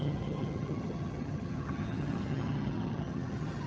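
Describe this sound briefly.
Diesel engines of a procession of large modern farm tractors, mostly John Deeres, running steadily as they drive past one after another.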